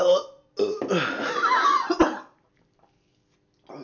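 A man's loud belch after gulping a drink: a short burp, then a long drawn-out one of nearly two seconds with a wavering pitch, with a sharp click near its end.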